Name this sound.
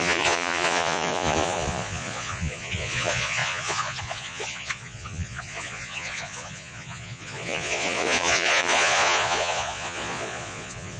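background soundtrack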